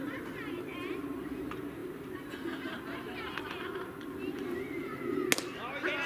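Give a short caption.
Voices of players and onlookers chattering and calling out across an open ball field.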